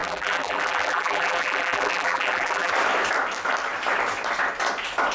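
Audience applauding: a dense, steady clapping that swells in at the start and eases slightly near the end.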